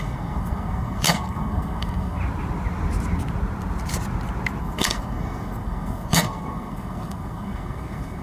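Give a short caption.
Nerf Rebelle Wild Glam single-shot spring blaster being cocked and fired repeatedly.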